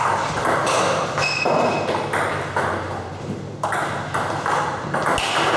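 Table tennis ball clicking off the rackets and the table in play: a string of sharp, irregularly spaced hits, each with a short echo off the hall.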